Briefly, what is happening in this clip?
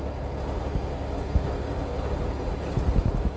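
Steady low rumble of a semi-truck's engine and road noise heard inside the cab while driving.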